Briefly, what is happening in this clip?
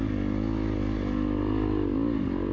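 Motocross bike engine running hard through deep sand, heard from on board. Its pitch rises and falls again and again as the throttle opens and closes, with several deeper drops in the revs along the way.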